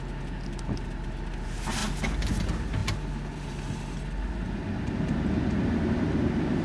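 Motor vehicle driving, heard from inside the cab: a steady engine hum and road noise, with a few light rattles about two to three seconds in and a louder rumble in the second half.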